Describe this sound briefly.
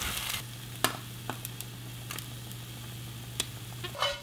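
Food sizzling as it fries in a pan.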